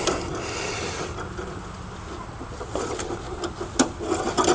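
Wrench working a tight brake-line flare nut on an ABS modulator: faint metal-on-metal scraping, with a few small clicks toward the end and a sharper one about four seconds in.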